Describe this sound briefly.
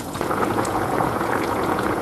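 Rice cooking in boiling broth in a wide frying pan.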